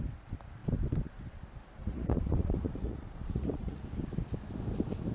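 Wind buffeting the phone's microphone in irregular low gusts, loudest about two seconds in.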